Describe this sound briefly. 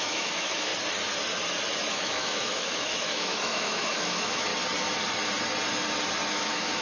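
Handheld hair dryer running steadily as a blow-dry is done over a round brush: an even rush of air with a faint motor hum.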